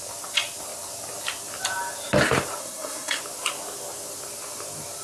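Eating sounds: a few soft clicks and a short clink of a plastic spoon against a dinner plate, with one louder knock about two and a half seconds in.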